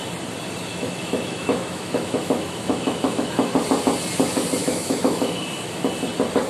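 Marker pen drawing on a whiteboard: a quick run of short strokes, about four or five a second, beginning about one and a half seconds in and stopping near the end, over a steady background hiss.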